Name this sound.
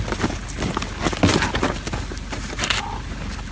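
footsteps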